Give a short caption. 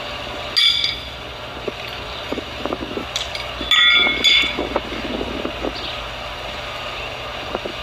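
Steel pitching horseshoes clanking with a ringing metallic sound, about eight separate strikes spread through, a few coming in quick doubles, as shoes hit one another and the steel stake.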